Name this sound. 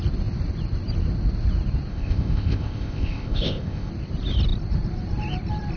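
ambience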